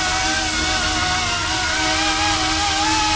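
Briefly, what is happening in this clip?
YUXIANG F09-S scale Coast Guard RC helicopter's electric motor and rotors whining in low flight, the pitch wavering up and down as the throttle is worked.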